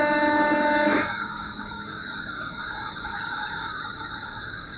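Coach bus driving off a ferry across the steel-grated ramp, its wheels setting the metal plates clattering. A steady pitched hum with several overtones cuts off sharply about a second in.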